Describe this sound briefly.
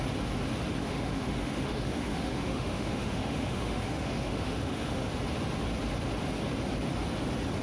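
Small waterfall cascading over river boulders into a foaming pool: a loud, steady rush of falling water.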